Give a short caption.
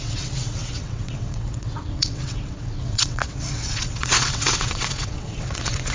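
Handling of a thin plastic seedling cup and plastic mulch film: irregular crinkling and rustling as a cucumber seedling's root ball is squeezed out of the cup and pressed into a planting hole in the film.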